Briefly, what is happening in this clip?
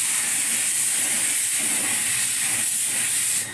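Compressed-air paint spray gun hissing steadily as it sprays paint.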